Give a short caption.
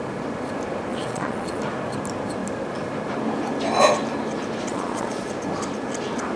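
Grooming scissors snipping a Shih Tzu puppy's face hair.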